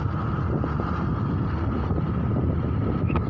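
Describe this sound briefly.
Wind rushing over the microphone of a camera carried on a moving vehicle, with the steady low noise of the vehicle's engine and tyres on the road.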